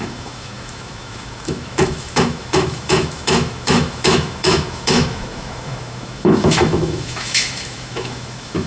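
Steady blows on wood: about nine sharp strikes, roughly two and a half a second, then a few looser knocks and a short high scrape.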